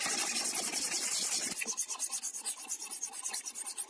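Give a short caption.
Steel sword blade being sharpened by hand, a flat abrasive tool scraped along its edge.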